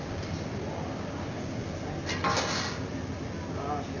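Metal spatula clattering on a steel teppanyaki griddle: a brief, loud run of clinks about two and a half seconds in, over steady restaurant noise with voices in the background.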